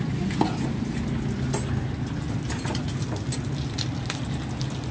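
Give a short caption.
Steady low rumble of road traffic.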